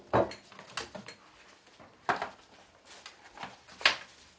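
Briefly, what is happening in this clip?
Kitchen handling sounds.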